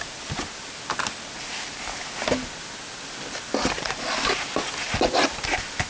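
Handling noise from a cardboard eyeglasses box: plastic sleeves and paper rustling with scattered light taps and knocks, busiest in the second half.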